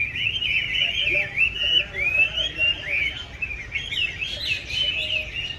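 Chinese hwamei (họa mi) singing: a fast, unbroken stream of varied rising and falling whistled notes without a pause.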